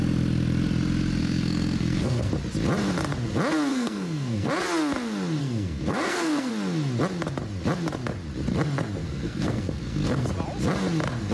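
BMW S1000R inline-four engine idling steadily, then blipped hard through about ten quick revs, each one rising and falling in pitch, roughly one a second.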